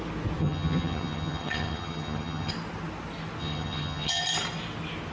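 A metal spoon clinking twice against a ceramic bowl, with a few lighter clicks of utensils before it and a dull thump about half a second in, over a steady low hum.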